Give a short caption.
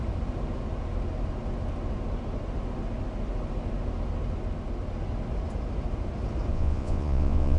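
City bus in motion, heard from inside: a steady low engine and road rumble.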